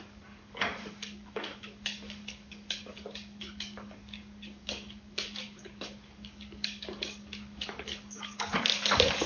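Dog claws clicking and tapping irregularly on a laminate floor as the dogs shift and walk about, over a steady low hum. The tapping grows louder and busier near the end.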